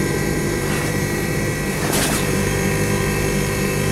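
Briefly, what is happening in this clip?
Cold-room refrigeration condensing unit running.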